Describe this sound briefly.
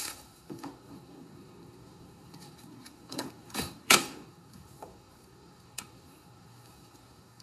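Irregular clicks and knocks of a tool prying at a trim piece on a Porsche 914's body, trying to pop it off.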